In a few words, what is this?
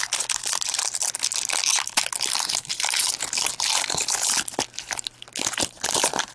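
card pack wrapper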